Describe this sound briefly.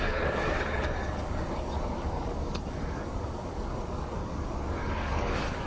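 Outdoor background noise on a fishing boat on a lake: a steady low rumble.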